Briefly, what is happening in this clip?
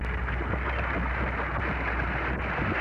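Water splashing and rushing on an old film soundtrack, over a low hum.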